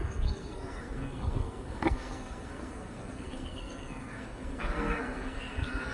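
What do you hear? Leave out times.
Outdoor ambience with birds calling and chirping over a steady background noise, with a few low thumps.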